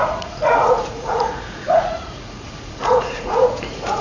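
A dog barking: four short barks in quick succession, a pause of about a second, then two more.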